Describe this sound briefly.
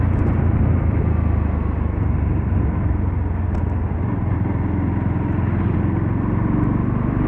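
Motorcycle engine running steadily while riding along the road.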